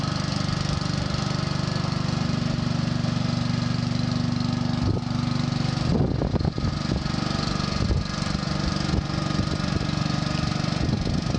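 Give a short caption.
Small petrol engine running steadily under a homemade paddle wheel that churns and splashes the water.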